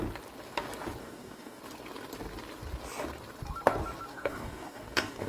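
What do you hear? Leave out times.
Wooden spoon stirring chunks of beef, onion and carrot in hot watery liquid in a large aluminium pot, with wet sloshing and irregular knocks and scrapes of the spoon against the pot's sides.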